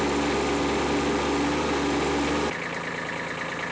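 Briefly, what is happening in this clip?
Kubota B2301 compact tractor's three-cylinder diesel running steadily at high revs while the front-loader hydraulics lift a heavily loaded pallet.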